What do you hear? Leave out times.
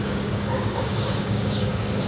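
Steady low engine drone from a passing container ship, an even hum with no change in pitch, while small birds chirp now and then over it.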